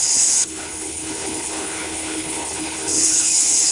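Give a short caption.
Bench grinder's wire brush wheel scrubbing rust off a Honda CD motorcycle's front fork tube: a steady scrubbing hiss over the motor's hum.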